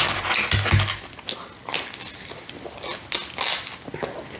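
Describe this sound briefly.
Close-miked chewing and mouth sounds of a man eating pizza, coming in irregular bursts.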